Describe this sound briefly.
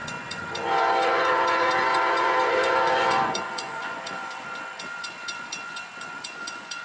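Amtrak Sunset Limited's locomotive horn, a chord of several notes, sounding five blasts: long, long, short, long, long, in the grade-crossing pattern as the train approaches.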